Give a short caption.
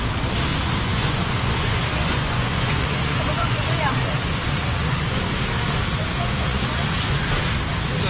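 Busy market ambience: scattered voices and chatter over a steady low rumble.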